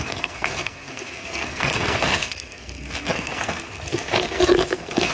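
Leaves and stems of a ridge gourd vine rustling and crackling as it is pulled and handled to pick a gourd, with scattered sharp clicks.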